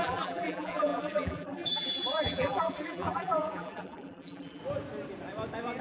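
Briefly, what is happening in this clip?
Basketball game play on a hardwood court in a large, echoing gym: the ball bouncing.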